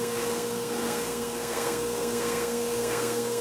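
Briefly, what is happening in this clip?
Stationary woodshop sander running with a steady hum and a faint regular pulse, a small piece of wood held against it.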